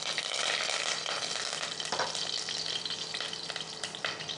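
A tadka frying in hot oil: mustard seeds, cumin seeds and curry leaves sizzling with many sharp crackling pops, thickest in the first couple of seconds.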